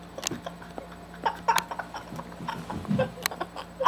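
Scattered short wet smacks and clicks of a boy kissing a dog, with brief bits of giggling.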